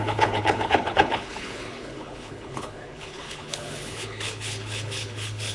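Cloth wiping briskly back and forth along an arrow, about five strokes a second, easing off about one and a half seconds in, with lighter wiping strokes again later. A steady low hum runs underneath.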